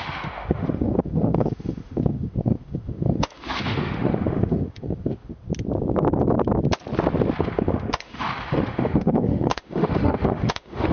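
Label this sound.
rifle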